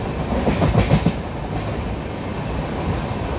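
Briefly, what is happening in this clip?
Passenger train coaches running at speed, heard from an open doorway: a steady rumble and clatter of wheels on rail. A few louder clattering surges stand out.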